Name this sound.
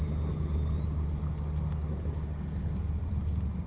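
vehicle engine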